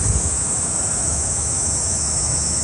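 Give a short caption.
Steady high-pitched chorus of insects, unbroken.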